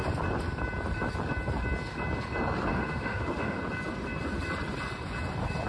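Freight cars of a passing train rolling through a grade crossing: a steady rumble and rattle of wheels on rail, with faint steady high tones above it.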